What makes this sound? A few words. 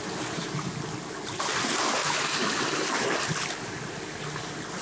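rushing noise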